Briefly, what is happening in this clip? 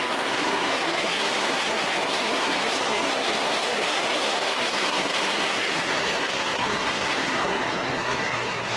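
Onboard sound of a twin-cylinder race motorcycle accelerating hard down a straight.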